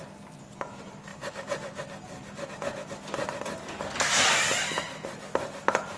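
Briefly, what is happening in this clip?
Stainless-steel box grater rasping through a lump of stiff, clay-like rice-flour dough: a run of light scraping strokes.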